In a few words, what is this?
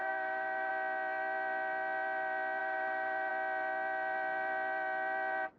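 car horn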